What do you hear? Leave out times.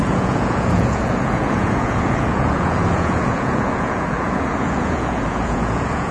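Steady road traffic noise from cars on the street beside the sidewalk, with some wind on the microphone.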